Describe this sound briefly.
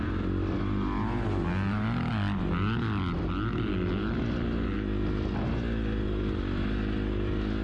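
KTM 350 SXF dirt bike's four-stroke single-cylinder engine running continuously under the rider, its pitch rising and falling again and again as the throttle is opened and rolled off.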